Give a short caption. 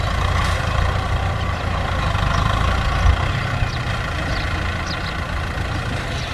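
Kubota M6040SU tractor's four-cylinder diesel engine running steadily under load as it pulls a disc plough through the soil.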